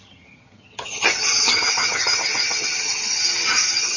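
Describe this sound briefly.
Two short clicks.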